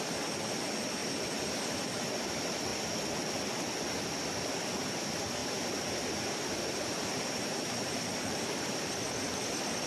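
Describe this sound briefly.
Rushing water of a small river swollen and running fast after rain, a steady churning noise with no breaks. A thin, steady high-pitched tone sits over it.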